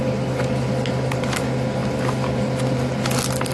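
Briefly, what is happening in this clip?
Plastic snack-kit packaging crinkling and crackling as it is handled and its film lid is peeled back from the tray, in irregular bursts of small crackles. A steady low hum runs underneath.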